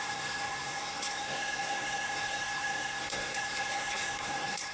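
Light clicks and taps, about eight of them scattered over a few seconds, as a belt tensioner tool and adjuster screws are worked on the belt carriage of an FLSun Q5 delta 3D printer, over a steady high two-tone whine.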